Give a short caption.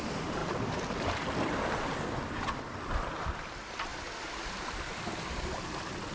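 Wind buffeting the microphone over the wash of sea waves, a steady rushing noise with low rumble.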